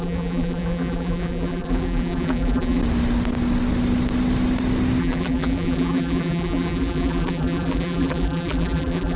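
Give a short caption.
Motorcycle engine running at road speed.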